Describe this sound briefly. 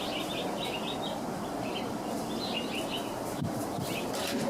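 Small birds chirping in short, scattered high calls throughout.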